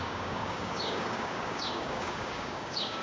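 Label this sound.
bird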